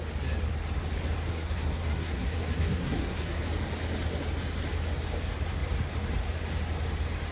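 Vehicle driving through a shallow rocky creek, heard from inside the cab: a steady low engine and drivetrain drone under a continuous wash of splashing water and tyres on wet gravel.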